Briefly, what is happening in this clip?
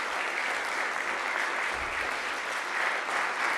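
Audience applauding, a dense, even clapping that keeps up steadily without a break.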